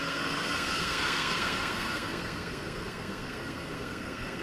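Ocean surf washing around the shallows, with wind buffeting the microphone; the rush of water swells briefly about a second in.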